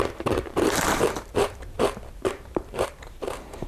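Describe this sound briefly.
Biting into and chewing Bisli, a crunchy fried wheat snack.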